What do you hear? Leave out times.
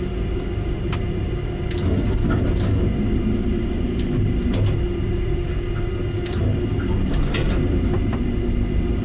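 Tower crane hoist running steadily while cabling up a load of about 20,000 pounds, a low rumble and hum, with scattered faint clicks.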